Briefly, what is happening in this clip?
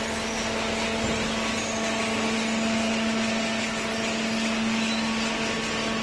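Horizontal cardboard baler running: a steady machine hum with a few held tones over a hiss.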